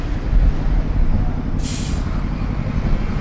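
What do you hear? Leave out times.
Low, steady engine rumble of a heavy vehicle.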